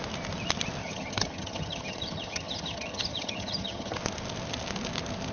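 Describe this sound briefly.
Small campfire of black spruce twig kindling and split sticks crackling and popping as it catches.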